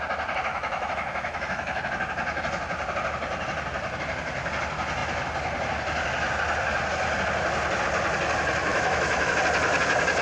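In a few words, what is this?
steam locomotive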